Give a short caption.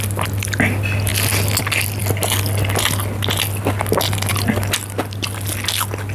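Close-miked chewing and mouth sounds of a person eating soft instant noodles, with wet squishing as fingers grab handfuls of noodles from the tray. A steady low hum runs underneath.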